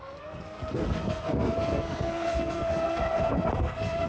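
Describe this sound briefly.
Arrma Zelos 48 twin-motor brushless RC catamaran running fast on an 8S battery: an electric whine whose pitch falls and rises with the throttle, over the hiss of spray.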